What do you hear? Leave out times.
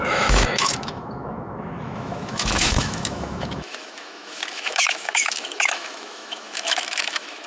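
Plastic clicks and rustling as hands handle car wiring-harness connectors and corrugated wire loom behind a dashboard.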